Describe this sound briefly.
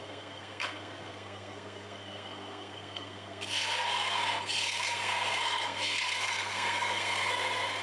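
Wood lathe running with a steady hum.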